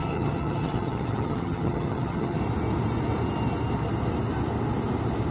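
Combine harvester's engine and machinery running steadily while its unloading auger discharges threshed paddy grain; the sound is loud and unchanging.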